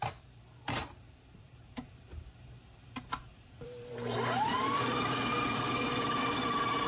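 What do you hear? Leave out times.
A few light clicks.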